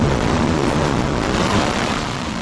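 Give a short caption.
Atlantic surf breaking and washing up the sand at the water's edge.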